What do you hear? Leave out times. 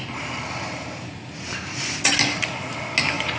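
A few light clicks of a serving spoon against a ceramic bowl as vegetable ragu is spooned in.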